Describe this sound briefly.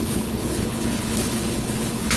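Steel laparoscopic instruments clinking and rattling against each other and the perforated stainless-steel instrument basket as they are sorted and lifted out: a handful of separate sharp clanks.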